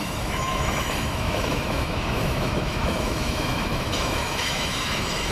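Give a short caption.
Freight train of flatcars loaded with steel pipe rolling past close by: a steady rumble of steel wheels on the rails, with high-pitched wheel squeal running through it.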